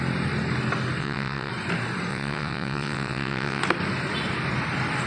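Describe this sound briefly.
Vehicle engine and traffic noise in the background.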